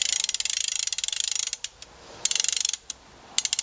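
Rapid ratchet clicking from the wind-up crank starter of a 1966 Briggs & Stratton 3.5 hp mower engine, wound by hand to load its spring: one long run, then two short bursts. The engine does not fire: it is proving a pig to start.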